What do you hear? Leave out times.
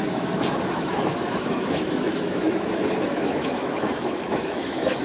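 Tatra T6B5 tram pulling away from the stop alongside.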